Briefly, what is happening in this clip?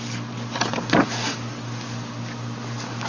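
Paper inserts and a booklet being handled and slid out of a plastic DVD case: paper rustling and crinkling with light clicks and taps, coming in bursts over a low steady hum.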